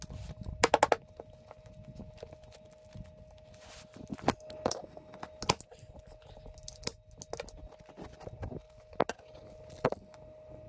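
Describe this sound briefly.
Manual staple gun snapping staples into the seat base: sharp single snaps at irregular intervals.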